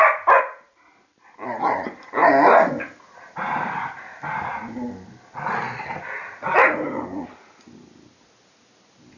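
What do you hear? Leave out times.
A vizsla and a German shorthaired pointer play fighting, growling and barking in a string of short bouts.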